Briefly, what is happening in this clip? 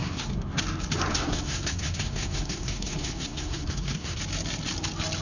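Paper spice sachet of mixed pepper being shaken over a foil-lined tray of vegetables: a quick run of soft rustling ticks, with a low steady hum underneath.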